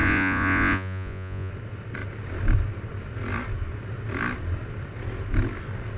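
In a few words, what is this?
dirt bike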